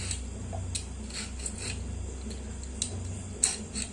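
Hand peeler scraping the ridged skin off a luffa (ridge gourd) in short, irregular strokes, the sharpest a little past three and a half seconds in, over a low steady hum.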